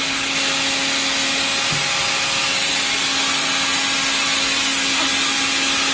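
Stick vacuum cleaner running steadily as it is pushed over a wooden floor: an even suction hiss with a constant motor hum.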